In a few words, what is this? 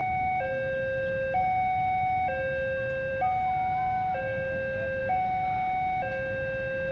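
level crossing alarm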